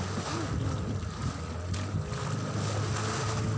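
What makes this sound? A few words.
boat motor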